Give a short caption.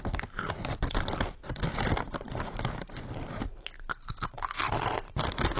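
Crunching and chewing of crispy churro-shaped snack pieces (Samyang Jjanggu churros), with irregular crackling bites one after another.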